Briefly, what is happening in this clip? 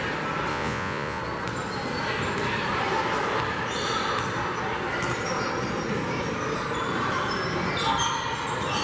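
Basketball being dribbled on a hardwood gym floor, repeated thumps over the steady din and voices of the gym.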